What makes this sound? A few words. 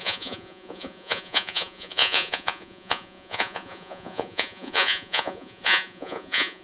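plastic parts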